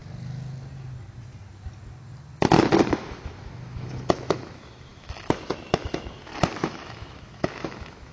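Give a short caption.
Aerial fireworks bursting: a quiet stretch.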